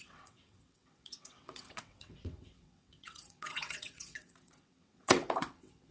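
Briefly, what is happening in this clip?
Brined raw chicken pieces lifted out of salt water and laid by hand into a glass bowl: faint drips and soft wet squishes.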